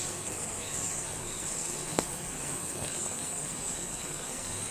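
Jalebi batter frying in hot oil: a steady, fairly faint sizzle, with a single sharp click about two seconds in.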